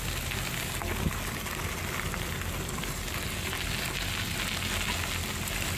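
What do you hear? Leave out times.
Wind rushing and buffeting over the microphone while riding a bicycle, a steady noisy rush with a heavy low rumble.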